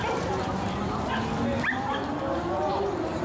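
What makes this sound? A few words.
dog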